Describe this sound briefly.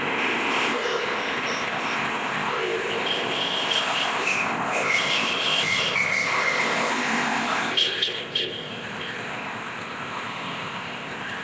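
Road traffic with vehicle horns sounding several times over a steady rumble of passing vehicles, mixed with voices.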